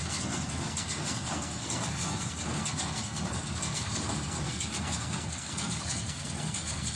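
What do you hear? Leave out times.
A tractor-drawn Maschio square baler working through straw: tractor engine and baler machinery running together.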